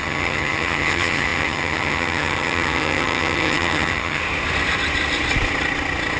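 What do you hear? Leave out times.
Four-stroke kart engine running under throttle through corners, heard from onboard the kart.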